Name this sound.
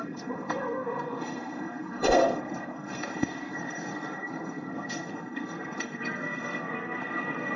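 metal object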